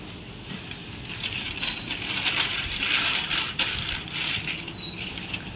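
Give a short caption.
Steady high-pitched insect chorus.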